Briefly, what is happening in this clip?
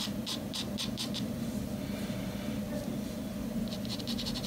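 Ballpoint pen scratching faintly across drawing paper in rapid, short hatching strokes that come in bursts.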